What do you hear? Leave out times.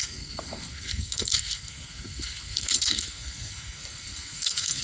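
Garlic bulb being broken into cloves and peeled by hand.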